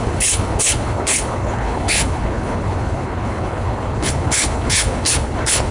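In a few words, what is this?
spray paint can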